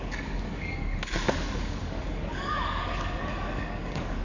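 Badminton rackets striking a shuttlecock during a rally: several short, sharp cracks, the loudest about one and a half seconds in and another near the end.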